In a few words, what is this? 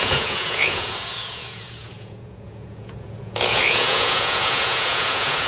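electric drill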